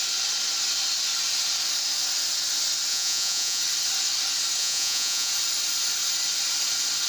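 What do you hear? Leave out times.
Log band sawmill and its dust-extraction blower running, a loud steady high hiss.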